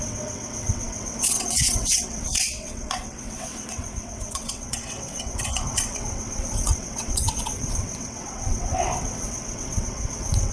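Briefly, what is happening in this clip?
A cricket trilling steadily on one high, finely pulsed note. Over it come a few short clicks and knocks as the fog lamps and their metal brackets are handled.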